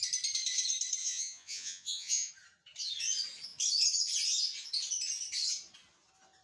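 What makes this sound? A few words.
lovebird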